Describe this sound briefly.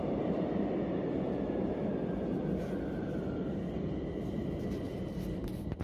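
Metro train running, heard from inside the carriage: a steady rumble with a faint motor whine that slowly falls in pitch.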